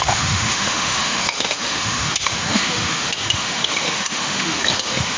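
A coconut being knocked against a stone to crack it open: several sharp, irregular knocks a second or so apart.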